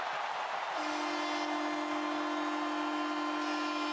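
Arena goal horn sounding a steady, held chord about a second in, over a cheering crowd, marking a home-team goal.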